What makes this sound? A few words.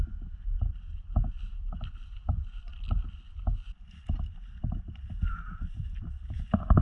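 footsteps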